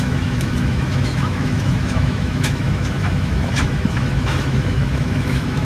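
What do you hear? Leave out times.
Steady low drone inside an airliner cabin on the ground, with a few light clicks.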